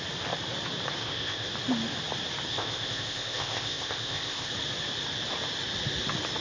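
Steady high-pitched drone of insects chirring in the background, with a few faint scattered clicks and a brief low sound about two seconds in.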